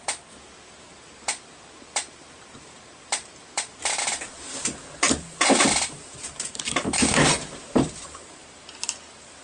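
Metal clicks and scrapes from a reloading press with a Hornady Cam-Lock collet bullet puller being worked by hand. A few sharp single clicks come in the first four seconds, then longer rattling scrapes follow, loudest about seven seconds in.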